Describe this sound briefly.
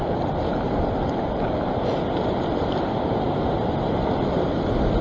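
Ocean swell surging and washing over a rock platform, with steady wind noise on the microphone.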